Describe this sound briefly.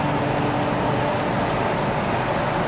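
Cabin noise of a CR400BF high-speed train running steadily at about 294 km/h: a steady rumble of wheels on rail and rushing air, with a faint even hum from the traction motors.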